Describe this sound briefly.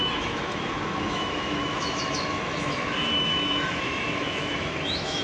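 A Delhi Metro train running into the station alongside the platform and slowing to a stop.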